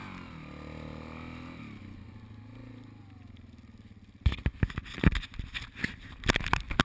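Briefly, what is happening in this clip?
ATV engine running as it rides through snow, revving up and easing off a few times.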